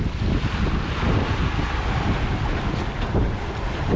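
Steady wind buffeting the microphone over the rush of a sailboat's wake churning behind the stern.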